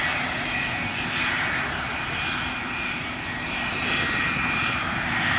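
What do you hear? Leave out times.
English Electric Lightning's twin Rolls-Royce Avon turbojets running on the ground.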